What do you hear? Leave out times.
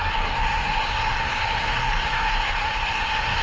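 Kart engine running at steady high revs, its pitch sagging slightly through a long corner.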